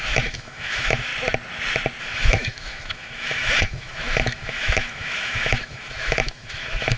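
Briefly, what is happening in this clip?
Rossignol alpine skis scraping and swishing over packed, chopped-up snow through moguls, with irregular sharp knocks and clatter as the skis hit the bumps.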